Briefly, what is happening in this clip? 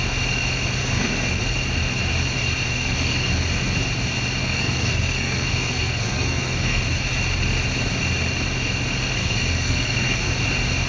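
Mi-28 attack helicopter in steady flight: the high whine of its twin turboshaft engines over the even low drone of the rotor, picked up close by a camera mounted on the outside of the airframe.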